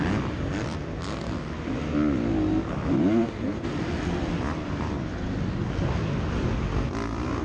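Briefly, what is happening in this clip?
Dirt bike engine revving hard on an onboard recording, its pitch rising and falling again and again as it is throttled and shifted, with a pack of other motocross bikes running close by.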